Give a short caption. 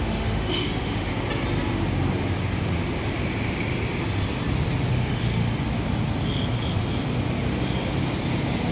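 Busy city street traffic: motor scooters, cars and trucks passing with engines running, and a few short horn toots.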